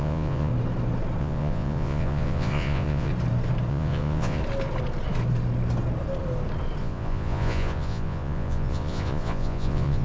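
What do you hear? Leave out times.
A truck's engine running, heard from inside the cab.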